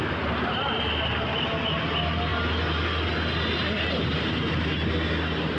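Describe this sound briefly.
Busy road traffic.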